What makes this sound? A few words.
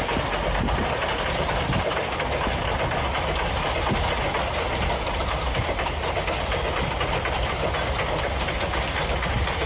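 car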